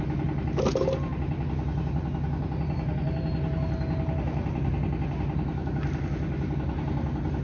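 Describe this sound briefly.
A motor running steadily with an unchanging low hum.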